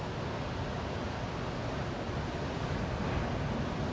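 Wind blowing across the microphone, a steady low buffeting noise, over the wash of ocean surf breaking below.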